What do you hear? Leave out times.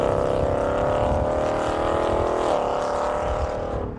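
2018–2023 Ford Mustang GT's 5.0-litre V8 through its factory active exhaust. The car accelerates hard away with the pitch climbing and dropping at two upshifts.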